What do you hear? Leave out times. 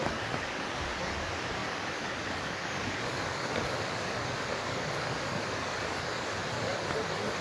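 Steady rush of a waterfall and its stream, an even hiss with no let-up.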